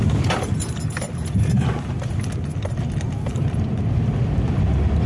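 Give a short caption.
Car cabin noise while driving: a steady low rumble of engine and tyres on the road, heard from inside the car.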